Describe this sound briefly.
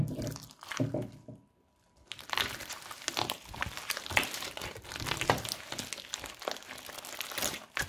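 Hands squishing, pressing and stretching a large batch of slime studded with tiny beads, making dense, fast crackling and sticky popping.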